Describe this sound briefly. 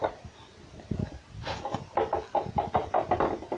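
Small plastic toy animal figures being moved and set down on a tabletop: a run of light knocks and clicks.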